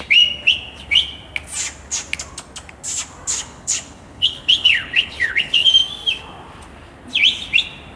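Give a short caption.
European goldfinch calling: short bursts of quick twittering chirps with brief pauses between them.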